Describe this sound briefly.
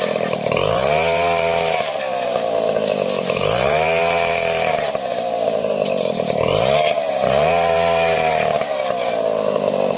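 Two-stroke chainsaw ripping a log lengthwise into planks, running loud at high revs.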